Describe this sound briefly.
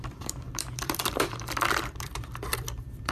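Handling of action-figure packaging: a folded paper insert rustling.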